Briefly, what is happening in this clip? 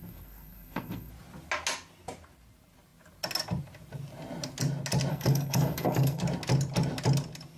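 Worm-type hob cutting the teeth of a small spur gear on its finishing passes.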